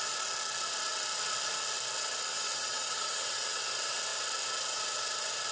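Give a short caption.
Laser engraver etching a metal disc.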